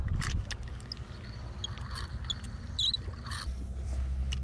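Spinning reel cranked during a lure retrieve: a thin faint whine with light ticks over a low rumble. A low steady drone comes in past the midpoint.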